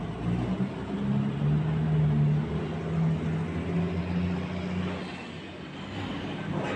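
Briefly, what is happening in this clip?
Diesel engines of a tipper truck and an excavator running inside a rock tunnel, the engine pitch rising and falling.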